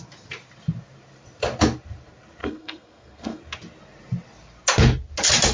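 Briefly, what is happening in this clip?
Irregular knocks, clicks and rattles of a window sash and its fittings being handled.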